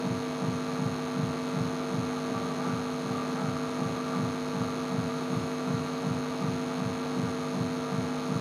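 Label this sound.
electrical hum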